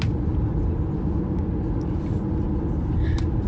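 Steady road and engine rumble inside a moving car's cabin, with a few short sharp sniffs from someone crying, the strongest near the end.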